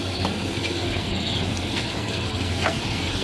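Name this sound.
ambient noise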